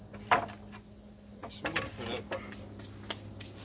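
Rough-sawn cedar boards knocking together as a board is set down on the sawhorse stack: one sharp wooden knock about half a second in, then a few lighter knocks and scrapes. A steady low hum runs underneath.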